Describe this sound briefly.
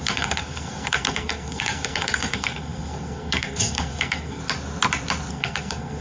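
Computer keyboard typing: runs of quick keystrokes in short bursts with brief pauses between them.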